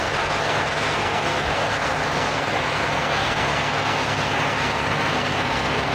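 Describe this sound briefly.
Fendt Farmer 309 C tractor's four-cylinder diesel engine running under load as it pulls a cultivator through stubble, with clatter from the cultivator.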